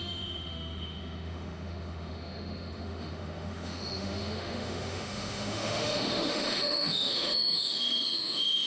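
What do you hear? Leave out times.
Rhaetian Railway electric train passing close on a curve. The wheels click over the track and the flanges squeal high against the curving rail.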